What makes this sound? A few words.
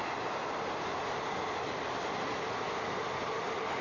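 train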